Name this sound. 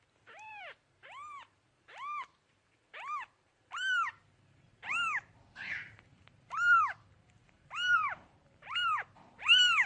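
cat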